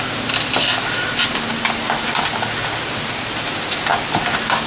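Scattered small clicks and taps of hands handling plastic and wiring: a flat-screen TV speaker being pushed onto its mounting post and its lead worked into place, with a few sharper clicks near the end.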